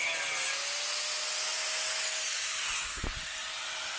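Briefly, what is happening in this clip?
Angle grinder grinding a tack weld off sheet steel, its motor whine dipping under load.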